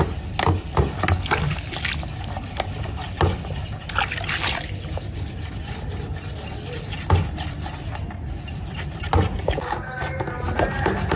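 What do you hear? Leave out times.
Toothbrush scrubbing a plastic air-filter grille in a tub of hot soapy water, with water splashing and scattered sharp knocks of the plastic against the tub.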